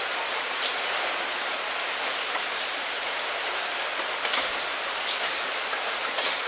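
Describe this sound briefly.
Steady rain falling on puddle water and wet fallen leaves.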